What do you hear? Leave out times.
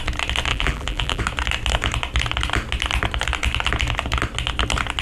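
Fast, continuous typing on a Zuoya GMK67 65% mechanical keyboard fitted with Gateron x EF Curry linear switches and GMK Olive keycaps, the board filled with foam and tape-modded.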